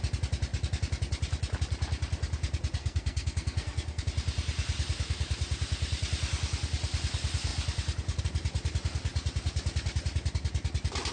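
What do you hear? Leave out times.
A tube well's 16-horsepower Chinese 'Peter' diesel engine running steadily with a fast, even thumping beat while it pumps irrigation water.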